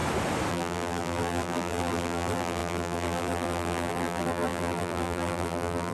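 Steady rush of a fast river churning over rocks, fading in at the start and fading out at the end.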